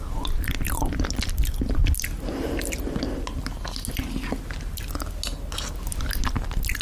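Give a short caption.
Close-miked mouth sounds of eating thick yogurt mixed with homemade granola: wet chewing with crunching and scattered sharp clicks.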